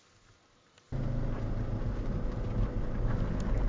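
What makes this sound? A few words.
van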